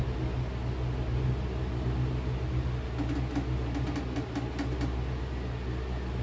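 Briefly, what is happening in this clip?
Electric fan running with a steady low hum and airy whir.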